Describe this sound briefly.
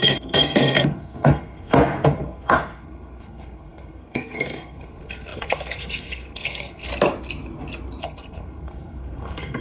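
Ice cubes dropped clinking into a glass jar.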